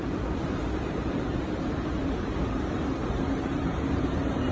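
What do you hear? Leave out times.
Steady running noise inside a passenger train.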